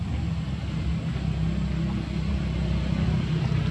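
Steady low engine rumble that slowly grows louder towards the end.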